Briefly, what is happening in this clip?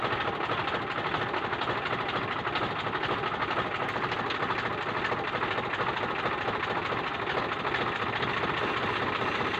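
Tractor engine running steadily, driving a PTO-shaft-coupled piston spray pump, with a fast, even knocking clatter.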